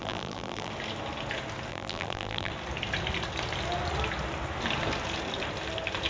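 Breaded chicken drumsticks deep-frying in hot oil in an aluminium karahi: a soft, steady sizzle dotted with many small crackling pops.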